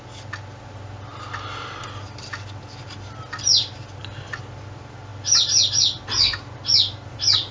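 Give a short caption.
A small bird chirping.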